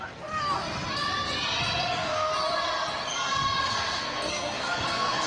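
Basketball being dribbled on a hardwood gym floor, sharp bounces over the steady chatter and shouts of spectators echoing in the gym.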